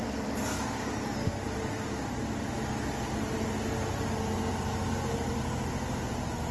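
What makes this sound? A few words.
truck engine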